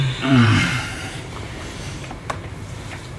Sound effects > Human sounds and actions
The Push
The room was hushed, save for the faint creak of the bed and the rhythm of their breaths. His skin was warm against hers, the weight of his presence grounding, familiar, and electrifying all at once. As he entered her, slowly, deliberately, the world seemed to narrow to that single point of contact. She moaned deeply—satisfaction at last—her fingers tightening on his back. Soft moans slip past her lips, not loud, but layered with pleasure and the ache of deep connection. The air held the scent of skin and warmth, and the sound that followed was part whisper, part surrender—intimate in a way words could never quite capture.
couple, moan, sex, wet